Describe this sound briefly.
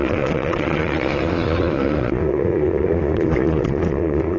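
Steady traffic and road noise heard from a moving bicycle in city streets, with scattered knocks and rattles as the bike goes over bumps.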